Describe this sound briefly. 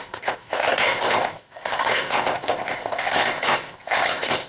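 Decorative-edge craft scissors cutting paper: runs of quick, crisp snips with short pauses between runs as the blades work along the patterned edge.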